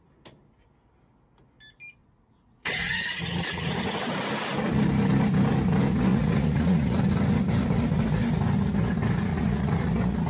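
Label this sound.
rotary engine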